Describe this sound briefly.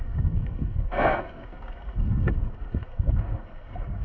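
Muffled water noise heard underwater.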